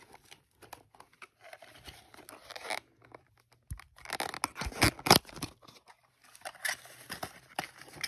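Small cardboard blind box being opened by hand: scattered scrapes and rustles with the thin card tearing, and a louder cluster of tearing and rustling about halfway through.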